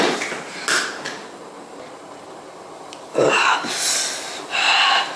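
A thud as a person falls back against a couch, with a smaller knock about a second later, then a few loud, gasping breaths from a person in pain.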